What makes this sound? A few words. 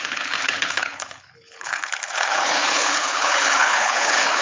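marbles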